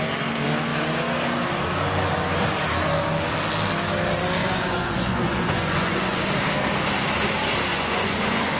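Several banger-racing cars' engines running and revving together as they race round the oval, pitch shifting up and down.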